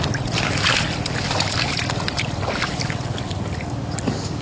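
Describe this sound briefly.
Shallow floodwater splashing and sloshing around rubber boots as frogs are handled and put into a wicker basket, with scattered small splashes and clicks over a steady low rumble.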